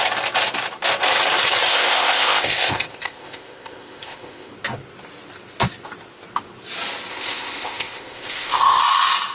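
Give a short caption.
Many light clicks and knocks.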